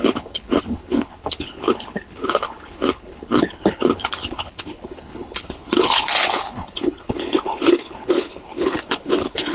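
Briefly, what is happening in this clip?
Close-miked crunching and chewing of crispy chicharon bagnet (deep-fried pork rind): a steady run of crisp cracks.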